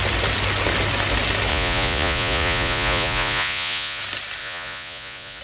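Eggs in tomato sauce sizzling in a frying pan, a steady faint hiss with a low hum under it, both dropping to a quieter hiss about three and a half seconds in.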